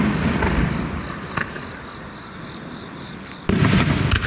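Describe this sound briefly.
Aerial firework shells by Nomura Fireworks bursting.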